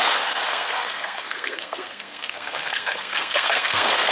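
Splashing in pond water: a big splash at the start that dies away, then a dog wading and splashing in from the bank, with the splashes louder again near the end.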